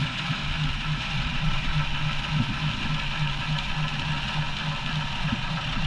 Braunschweiger Hafen, Mittellandkanal, Deutschland - Hafen Mittellandkanal
Braunschweiger Hafen, Mittellandkanal, Hydrophone, Lastschiff fährt vorbei.
Projekt: TiG - Theater im Glashaus: "über Land und Mehr - Berichte von einer Expedition zu den Grenzen des Bekannten". TiG - Theater im Glashaus macht sich 2013 auf zu Expeditionen in die Stadt, um das Fremde im Bekannten und das Bekannte im Fremden zu entdecken. TiG, seit 2001 Theater der Lebenshilfe Braunschweig, ist eine Gruppe von Künstlerinnen und Künstlern mit unterschiedlichen Kompetenzen, die professionell erarbeitete Theaterstücke, Performances, Musik und Videofilme entwickelt.